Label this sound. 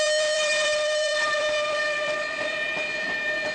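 steam train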